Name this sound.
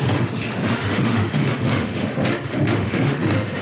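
drums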